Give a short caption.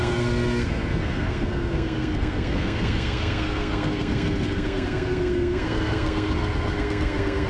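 Aprilia MX125 supermoto's 125 cc two-stroke single-cylinder engine under hard acceleration, its note climbing through the revs and dropping back sharply at each upshift, several times over.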